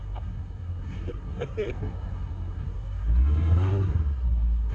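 Dodge Challenger Scat Pack's 6.4-litre HEMI V8 idling with a low rumble through a muffler-deleted exhaust. About three seconds in it is revved once, louder for about a second, then settles back before dropping away at the end.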